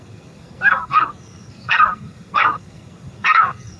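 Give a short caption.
Grey francolin calling.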